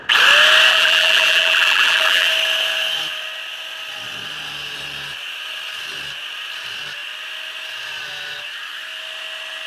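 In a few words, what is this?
angle grinder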